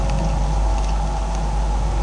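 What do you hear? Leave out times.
Beavers chewing and crunching scattered grain feed: many small irregular clicks over a steady low electrical hum.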